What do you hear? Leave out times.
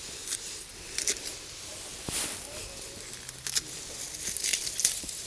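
Felco 2 bypass pruners snipping through a handful of iris leaves, several sharp clicks of the blades amid the rustle and tearing of the gathered foliage.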